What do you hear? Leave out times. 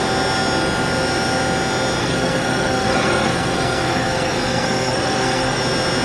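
Haas VM3 vertical machining center running, its spindle turning at 7,500 RPM while the axes move: a steady mechanical whine with several held tones over a hiss.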